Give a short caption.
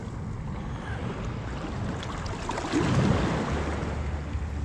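Shallow surf washing and water sloshing as a hand lowers a fish into it, with wind rumbling on the microphone.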